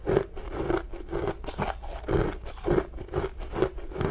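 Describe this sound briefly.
Crunching and cracking of frozen honey ice being bitten and chewed, mixed with scraping as pieces are prised out of a silicone mould: a dense, unbroken run of sharp crackles.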